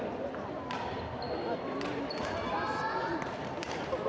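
Badminton rackets hitting shuttlecocks in a gymnasium, a few sharp hits echoing in the hall, with short squeaks of shoes on the wooden court floor, over steady background chatter.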